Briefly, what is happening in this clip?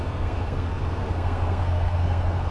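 FK9 Mark IV ultralight aircraft's engine and propeller droning steadily in level cruise flight, heard inside the cockpit as an unbroken low hum.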